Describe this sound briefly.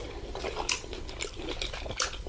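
Two people chewing sauce-coated shrimp: faint, scattered wet mouth clicks, a dozen or so.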